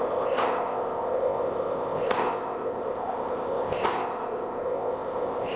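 Impact hammer driving an open-end steel pipe pile: four heavy blows about one and three-quarter seconds apart, each followed by ringing that dies away, over a steady hum.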